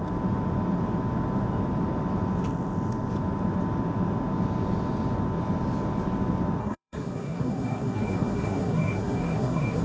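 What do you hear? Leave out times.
The inside of a standing electric passenger train: a steady hum from its onboard equipment with a constant tone.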